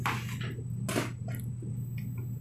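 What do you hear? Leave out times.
Macaque dabbling its hands in soapy water in a toy sink: a few short wet splashes and squishes.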